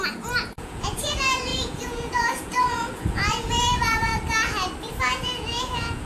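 A young girl talking in a high voice, in short phrases.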